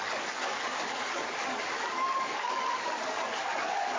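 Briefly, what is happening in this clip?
A large audience applauding in a long, steady ovation, with voices cheering and calling out over the clapping.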